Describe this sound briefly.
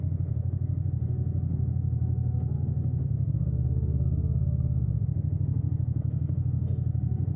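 Yamaha MT-07's 689 cc parallel-twin engine running steadily while riding slowly in traffic.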